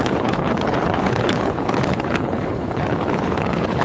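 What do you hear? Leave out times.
Loud, steady wind buffeting the microphone on a moving motorbike, with engine and road noise underneath.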